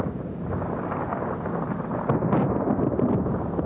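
A steady, low rumbling like thunder, a storm sound on the stage soundtrack.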